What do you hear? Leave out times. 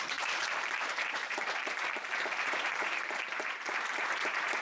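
Audience applauding: dense, steady clapping that breaks out suddenly and stays even throughout.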